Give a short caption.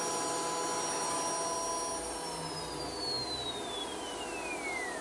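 CNC machining centre's spindle whining steadily at high speed.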